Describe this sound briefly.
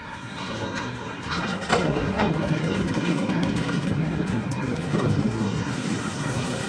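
Freight train rolling by.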